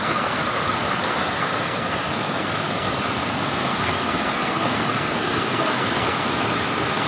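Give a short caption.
Steady rushing of a waterfall, an even roar of falling water, with a thin steady high tone running through it.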